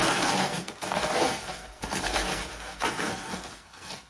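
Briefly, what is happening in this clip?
Packing wrap crinkling and rustling as an item is unwrapped from a box.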